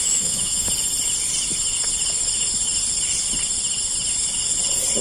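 Steady, fairly faint chorus of night insects, a continuous high-pitched shrill.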